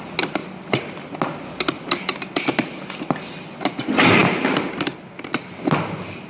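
A 13 mm wrench working a bolt loose on a scooter seat's steel spring frame: scattered sharp metal clicks and clinks a few times a second, with a short scraping rustle about four seconds in.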